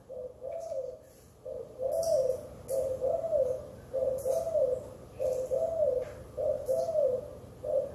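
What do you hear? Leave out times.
Spotted doves cooing.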